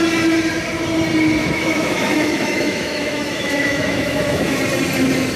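Intermodal freight train of trailer and container wagons rolling slowly past while braking to a halt, several steady metallic squealing tones sounding over the rumble of wheels on rail.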